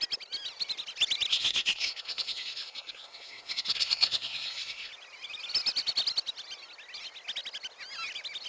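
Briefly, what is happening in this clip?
Lure recording of wandering whistling ducks (belibis kembang): a flock's many high whistling calls overlapping.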